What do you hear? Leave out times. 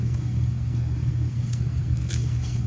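A cloth boxing hand wrap rustling faintly as it is wound around the wrist.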